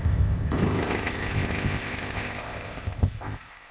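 1987 Mitsubishi Pajero's 2.5-litre diesel engine idling: a steady low drone at first, which changes abruptly a little under a second in to a louder, noisier sound that dies down shortly before the end.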